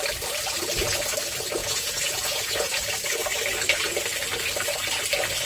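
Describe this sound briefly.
Water running from a tap.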